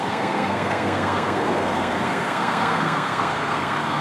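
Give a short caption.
John Deere 6250R tractor's six-cylinder diesel engine working steadily under load as it pulls a six-furrow plough.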